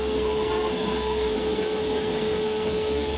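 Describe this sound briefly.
Steady mechanical hum with one constant mid-pitched tone and a low throb underneath, as from a small fan or blower motor running continuously.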